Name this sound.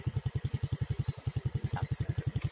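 engine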